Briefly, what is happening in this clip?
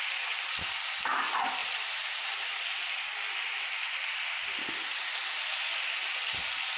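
Capsicum and paneer sizzling steadily in oil in a kadai on a gas burner as they cook uncovered.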